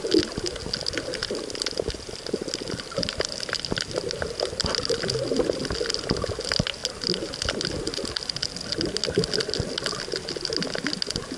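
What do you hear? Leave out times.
Underwater reef crackle: a dense, irregular stream of sharp clicks from snapping shrimp, over a low uneven rushing of water.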